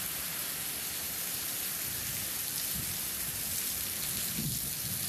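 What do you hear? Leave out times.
Heavy hurricane rain pouring steadily, with gusts of wind buffeting the microphone in low rumbles now and then.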